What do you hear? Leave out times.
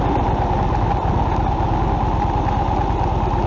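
Motorcycle engine running under way at a steady loudness.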